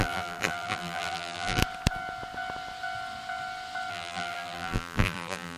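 Japanese level-crossing warning bell ringing steadily, then stopping about five seconds in, as the crossing clears. Over it, the irregular clack of an E217-series train's wheels over rail joints and points as it rolls slowly by.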